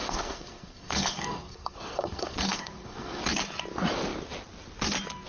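Shotgun fired four times in quick succession, the shots about one to one and a half seconds apart, with smaller clicks between them.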